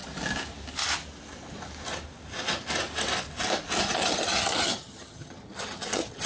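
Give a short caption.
Crinkling and rustling of stiff fibreglass mat being handled and pressed onto a plywood canoe hull, in irregular bursts with quieter gaps between them.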